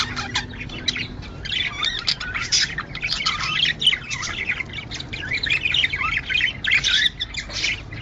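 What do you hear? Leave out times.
Budgerigars chattering and warbling in a dense, unbroken stream of quick chirps, clicks and sharp squawks: the busy flock chatter played to caged budgies to encourage breeding.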